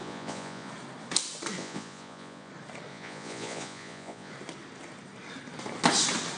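Punches and blocks landing in light sparring. There is a sharp slap about a second in, a louder one near the end, and a few lighter taps between.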